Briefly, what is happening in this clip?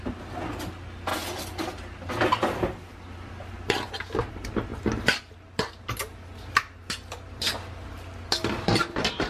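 Metal fork clinking and scraping against a stainless steel pan as raw seasoned pork chops are turned and mixed, in irregular clinks and knocks over a steady low hum.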